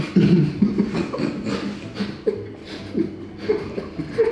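Men laughing and chuckling, with a little low talk mixed in.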